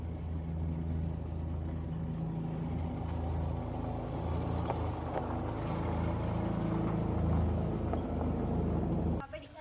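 Old car's engine running steadily as the car drives past over grass, slightly louder in the middle, then cut off abruptly about nine and a half seconds in.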